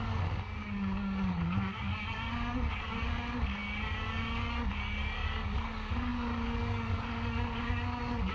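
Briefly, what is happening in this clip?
Two-stroke shifter kart engine at racing speed, its revs climbing and dropping again and again as it accelerates, shifts and slows for corners. Heard from the onboard camera, with wind and chassis rumble underneath.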